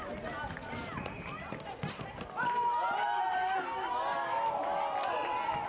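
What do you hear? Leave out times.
Netball players and courtside spectators calling and shouting during play, with running footsteps and short sharp knocks on the hard court.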